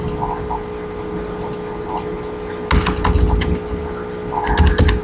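Typing on a computer keyboard: a quick run of keystrokes about three seconds in and another near the end, over a faint steady hum.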